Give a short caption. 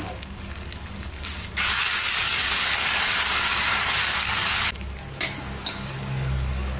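Adai batter sizzling as it is ladled onto a hot dosa griddle (tawa). Two bursts of sizzling.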